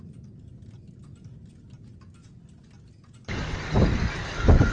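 Strong gusty wind buffeting the microphone: a faint low rumble with light clicks, then about three and a half seconds in a sudden loud, surging low rumble as the gusts hit.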